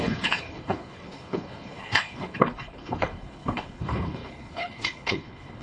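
Irregular knocks and clatter of objects being bumped and handled in a cluttered workshop: a string of short, sharp hits at uneven intervals.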